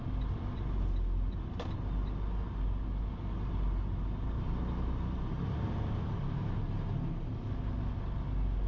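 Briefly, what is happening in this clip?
Semi-truck's diesel engine and road noise heard from inside the cab, a steady low rumble as the truck rolls slowly into a dirt yard.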